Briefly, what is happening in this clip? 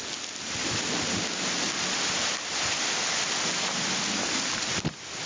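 Hail pelting down hard in a dense, steady hiss.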